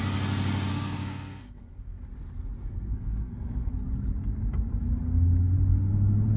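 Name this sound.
car engine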